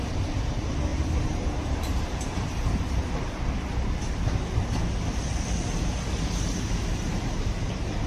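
Steady low background rumble with a few faint light knocks.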